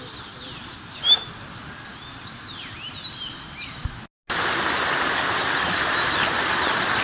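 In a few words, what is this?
birds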